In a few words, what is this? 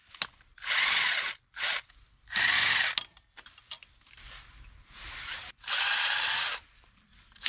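power drill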